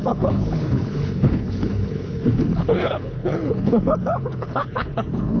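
Small two-stroke outboard, a 4 hp Johnson, running steadily at speed and pushing a small aluminium boat through choppy water. Water rushes past the hull, with many short slaps of chop against it, and wind buffets the microphone.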